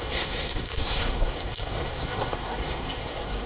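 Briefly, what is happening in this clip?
Close-up chewing of a handful of okra stew with rice and meat, eaten by hand, with scattered wet mouth clicks. A faint steady hum runs underneath.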